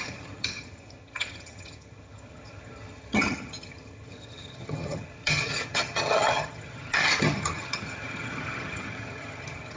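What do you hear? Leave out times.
Metal ladle stirring a thick stew in a metal pan, knocking and clinking against the pan's sides and bottom about a dozen times.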